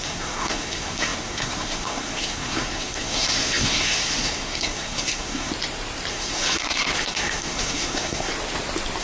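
Yorkshire terrier chewing a dog chew: faint, scattered crunches, with a louder run of crunching about six seconds in.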